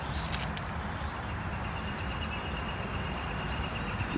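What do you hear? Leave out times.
Outdoor ambience: a low rumble throughout.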